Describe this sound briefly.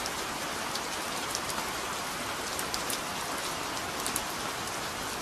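Steady rain falling, with many separate drops ticking sharply through the even hiss.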